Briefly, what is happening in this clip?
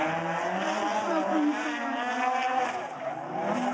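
Drift car engine revving up and down repeatedly as the car slides sideways.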